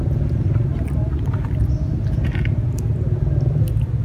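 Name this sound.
monkey chewing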